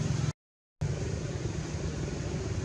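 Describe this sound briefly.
Steady background noise with a low hum, like a motor running somewhere near.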